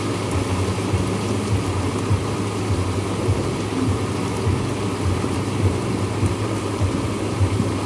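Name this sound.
rain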